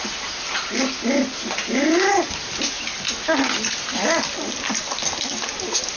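Young puppies whimpering and squealing: a run of short high calls that rise and fall in pitch, the longest and loudest about two seconds in, with small clicks scattered between them.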